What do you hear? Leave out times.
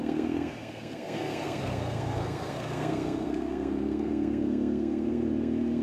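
Honda XL250's air-cooled single-cylinder four-stroke engine running as the bike is ridden along a dirt trail, its pitch rising and falling with frequent brief, irregular drops in level.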